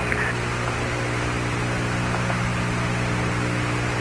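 Steady hiss and hum of the Apollo 16 lunar-surface radio voice link between transmissions, an even static with a constant low hum under it.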